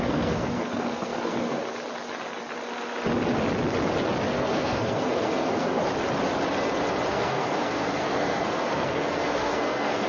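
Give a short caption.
Radio-controlled model warplane in flight heard from a camera on board: the steady drone of its motor and propellers under a loud rush of wind past the microphone.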